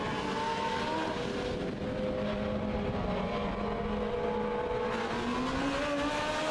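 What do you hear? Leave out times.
Race car engines running laps on a dirt oval, their pitch rising and falling with the throttle.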